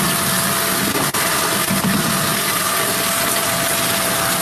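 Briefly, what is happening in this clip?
Shark Rotator upright vacuum cleaner running steadily over carpet.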